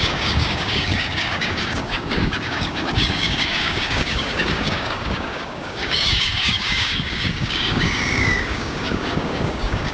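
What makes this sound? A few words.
gull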